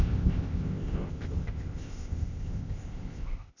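Large explosion picked up by a car's dashcam: a very loud, heavy rumble that carries on for over three seconds after the blast and cuts off abruptly near the end.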